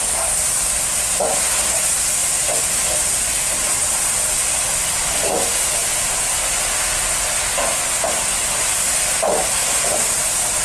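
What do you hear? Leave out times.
Yardlong beans, fried sardines and sweet potato tops sizzling in hot oil in a wok, stir-fried with a spatula that scrapes and clacks against the pan now and then.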